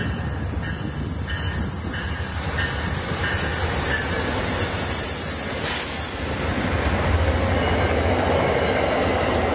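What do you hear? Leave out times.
Amtrak passenger train passing close by.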